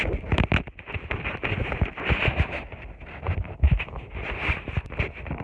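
Handling noise from a phone being moved and held: loud, uneven rubbing and rustling against the microphone, with many dull thumps and knocks.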